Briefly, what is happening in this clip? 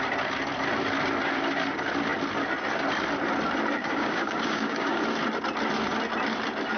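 Steam traction engines running as they drive past.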